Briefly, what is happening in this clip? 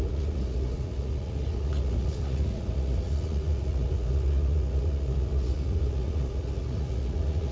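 Car driving slowly, heard from inside the cabin: a steady low rumble of engine and tyres on concrete, with a couple of faint short ticks.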